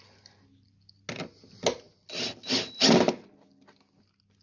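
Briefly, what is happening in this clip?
Scattered clicks, knocks and rustling as hands work the wiring and plastic parts underneath a washing machine.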